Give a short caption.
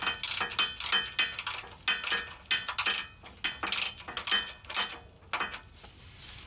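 A 3/8-inch drive ratchet clicking in quick back-and-forth strokes as it snugs up the fuel filter bracket bolt.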